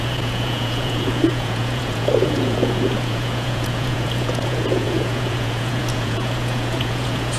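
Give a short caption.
Underwater ambient from a hydrophone: a steady hiss over a low hum, with scattered faint clicks and crackles.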